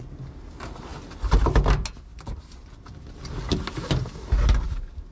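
A seat being lifted and manhandled out of a 1986 Toyota pickup's cab, knocking and scraping against the cab. There are two heavy thumps, about a second in and again near the end.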